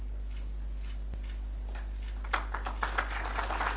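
Sparse hand claps that thicken into a patter of applause about two and a half seconds in, over a steady low electrical hum.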